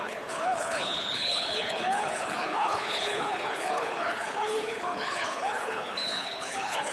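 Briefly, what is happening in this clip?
Echoing arena crowd noise at a wrestling tournament: many voices of spectators and coaches talking and calling out at once, with no single voice standing out. A few short, steady high tones sound now and then.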